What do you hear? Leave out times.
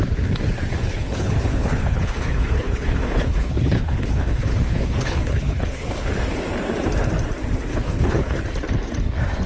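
Wind buffeting the microphone of a camera on a mountain bike descending a dirt trail at speed, over the steady rumble of tyres rolling on dirt and loose gravel. Frequent small knocks and rattles come from the bike over the rough ground.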